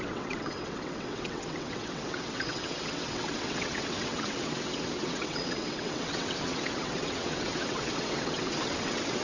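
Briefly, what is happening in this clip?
Stream running steadily over rocks.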